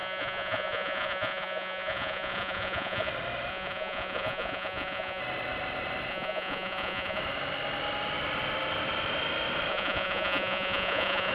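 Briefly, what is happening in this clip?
Motorcycle engine running under way on a winding mountain road, its pitch rising and falling with throttle and gear changes, under steady wind rush.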